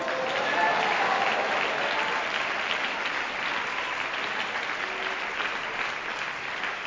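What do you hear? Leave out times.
Congregation applauding.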